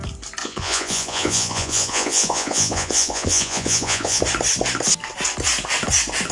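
Hand balloon pump worked rapidly, pushing air into a bubble balloon. It makes a quick, even run of rasping air strokes, several a second, starting about half a second in.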